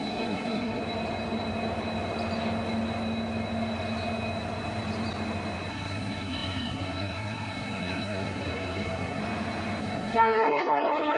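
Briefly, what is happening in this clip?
Indian Railways locomotive running past with a steady rumble.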